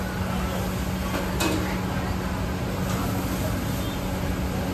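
Steady commercial kitchen noise at a large dosa griddle: an even hiss of dosas cooking on the hot iron over a constant low hum, with a faint click or scrape about one and a half seconds in.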